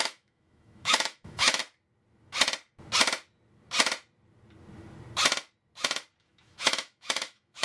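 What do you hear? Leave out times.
Upgraded G&G CM16 SRXL airsoft electric gun, with an M120 spring and a KWA high-torque motor on an 11.1 V LiPo, firing in three-round burst mode.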